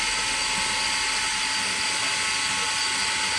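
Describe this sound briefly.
Electric water pump running steadily with a high, even whine as it pushes water down a hose into a borehole being drilled.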